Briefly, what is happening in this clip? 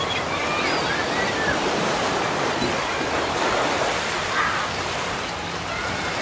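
Ocean surf washing onto a beach.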